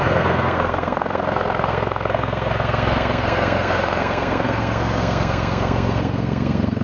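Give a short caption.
Bell Boeing CV-22 Osprey tilt-rotor in helicopter mode, climbing away from a low hover: loud, steady rotor beat over turbine noise.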